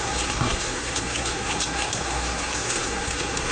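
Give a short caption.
Domestic cat eating wet canned pâté from a ceramic bowl.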